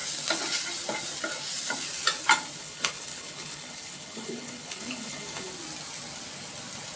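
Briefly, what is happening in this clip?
Onion-tomato masala with spice powders frying in a non-stick pan, sizzling steadily while a steel spatula stirs it, with scattered clicks and scrapes of the spatula on the pan.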